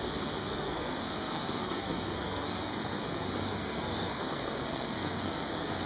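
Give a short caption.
Whitewater rapids rushing steadily, a constant roar of churning river water.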